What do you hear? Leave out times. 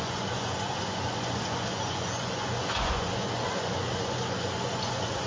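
Onion fritters sizzling steadily as they deep-fry in oil in a cast-iron skillet.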